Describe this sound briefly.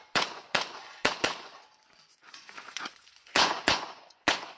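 Handgun shots in rapid strings.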